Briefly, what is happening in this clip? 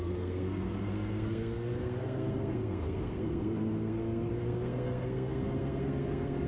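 Sport-bike engines of a group ride heard from aboard one of the motorcycles, running steadily.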